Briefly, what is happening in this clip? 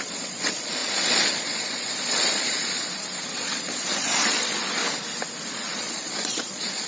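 Cut grass and leafy plants rustling, with irregular crackles, as they are gathered and bundled by hand.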